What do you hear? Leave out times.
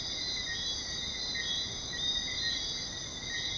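Steady night-time chorus of crickets and other insects: dense, finely pulsing trilling layered at several high pitches, unbroken throughout.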